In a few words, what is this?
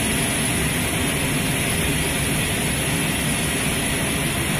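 turbine generator cart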